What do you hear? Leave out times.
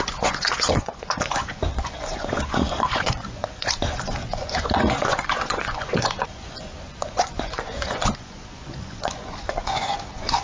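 Dog chewing and crunching pieces of raw apple and dragon fruit: irregular crisp crunches and wet mouth smacks.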